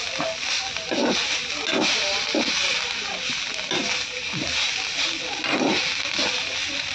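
Leafy greens sizzling in a hot kadai while a metal spoon stirs them, scraping and knocking against the pan every second or so. The loudest knocks come about one and a half, three and a half and five and a half seconds in.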